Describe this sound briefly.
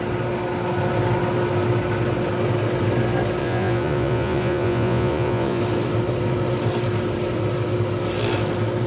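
Small lathe running with a steady motor hum while a hand-held turning tool cuts the spinning resin pen blank, giving an uneven scraping and rasping noise.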